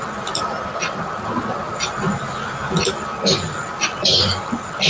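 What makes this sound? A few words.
computer mouse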